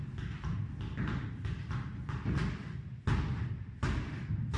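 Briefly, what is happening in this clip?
Heavy battle ropes slapping the floor mat in a rapid, continuous series of dull hits.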